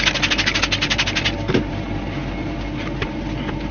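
Cooking-oil spray bottle pumped rapidly over a metal sheet pan: quick hissy sprays, about ten a second, for a second and a half. A single knock follows, with a few faint ticks after it.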